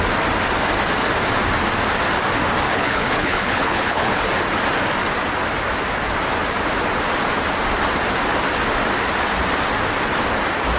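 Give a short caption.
Steady rain, a dense even hiss.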